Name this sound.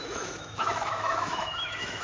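wild turkey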